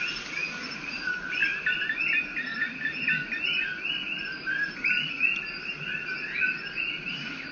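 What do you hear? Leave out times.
A dense chorus of coquí frogs calling, many overlapping short two-note chirps without a break.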